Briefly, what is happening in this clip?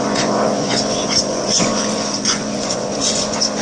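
A protection-trained working dog, held back on a leash, making excited whining and vocal sounds while being agitated in bite work.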